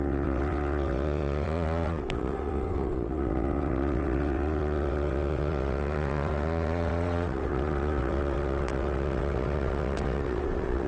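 Bajaj Pulsar NS200's single-cylinder engine, through an aftermarket Akrapovic exhaust, pulling through the gears on the move. Its pitch climbs and drops at upshifts about two and seven and a half seconds in, then holds steadier and dips as the throttle eases near the end.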